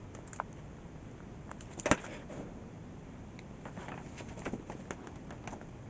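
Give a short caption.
Scattered light clicks and taps of soldering tools and wire being handled while soldering.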